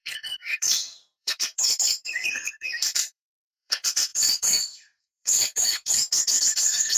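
Male brown-chested jungle flycatcher singing loudly and clearly. It sings a string of short, varied phrases of chirps, trills and whistles, separated by brief pauses, with a fast run of repeated notes near the end.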